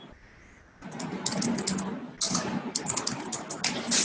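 Typing on a computer keyboard: quick runs of key clicks starting about a second in, with a sharper keystroke near the middle.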